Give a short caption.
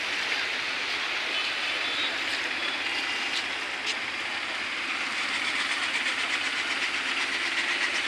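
Steady rushing of flowing floodwater.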